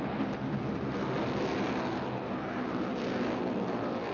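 Lockheed Martin F-22 Raptor's twin Pratt & Whitney F119 turbofans running as the jet flies overhead, a loud, steady jet noise.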